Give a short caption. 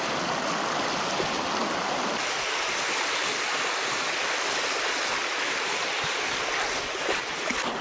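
Shallow river water rushing steadily over rocks, heard close up while wading through it.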